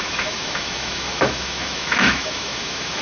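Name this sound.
ruler and marker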